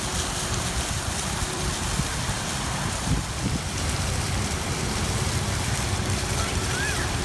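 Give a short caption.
Steady rush of falling water from a pool's rock waterfall and fountain.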